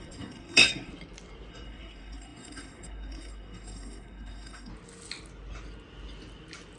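One sharp, ringing clink on a ceramic dinner plate about half a second in, then faint small clicks and rustling as fingers mix rice and curry on the plate.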